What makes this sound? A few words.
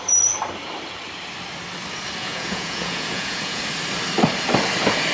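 train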